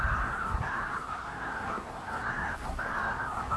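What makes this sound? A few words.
goose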